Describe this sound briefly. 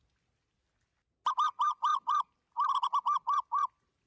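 Zebra dove calling.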